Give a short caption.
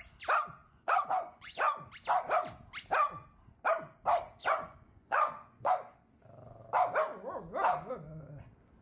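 Small Shih Tzu dogs barking in quick runs of sharp, high yaps, broken by a few short growls.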